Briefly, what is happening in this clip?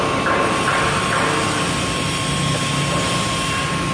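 Toyokoki sheet-metal press brake running.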